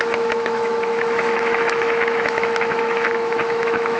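SDT 270 ultrasound detector's listening output as its probe is held to running machinery behind a guard: a steady hum with a fainter higher tone and irregular crackling clicks.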